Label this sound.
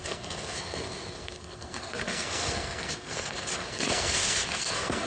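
fabric bag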